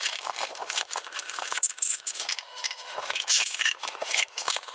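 Irregular clicking and rattling of small hard plastic parts: impellers being pulled from the pump heads of Aquael Ultramax canister filters, handled and set down on a table, in quick clicks throughout.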